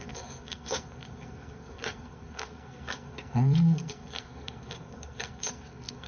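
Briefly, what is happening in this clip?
A person chewing a big mouthful of lettuce-wrapped boiled pork (bossam) with kimchi, with many small crisp crunches and wet mouth clicks.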